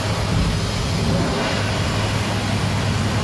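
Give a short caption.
Steady low engine drone under a constant rushing noise.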